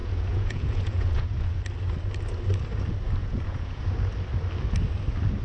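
Wind buffeting the microphone of a camera on a mountain bike ridden at speed on a dirt road, with a steady low rumble and occasional sharp clicks.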